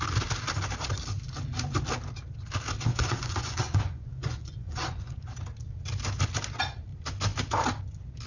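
Kitchen knife cutting a fresh pineapple on a cutting board: a stretch of scraping at first, then irregular knife strokes knocking on the board, the sharpest about three and a half seconds in and several more near the end.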